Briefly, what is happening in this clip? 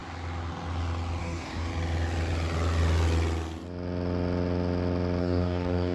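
Zenith STOL CH801's engine and Hartzell constant-speed propeller running steadily at cruise power in flight, heard close up from a float-mounted camera.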